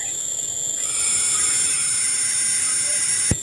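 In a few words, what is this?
insects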